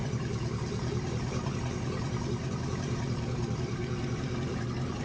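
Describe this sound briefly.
Rebuilt 2008 Volvo Penta 5.7L GXi-J marine V8 engine running at a steady speed, with no change in revs.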